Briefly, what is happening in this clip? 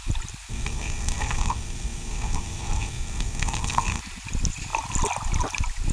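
Underwater sound through a submerged camera moving over a sandy seabed: dense, irregular low thumping and rumbling of water moving against the camera, with scattered faint crackles above it.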